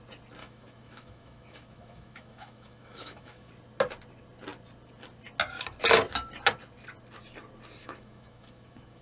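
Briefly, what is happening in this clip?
A person eating: chewing and mouth sounds with scattered short clicks and knocks.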